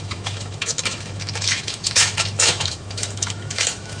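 Blanched cabbage leaves being torn and pulled apart by hand, a few short soft crackles of tearing and rustling, the loudest about two seconds in.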